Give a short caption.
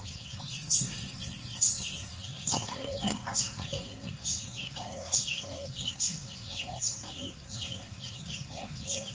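Outdoor yard ambience.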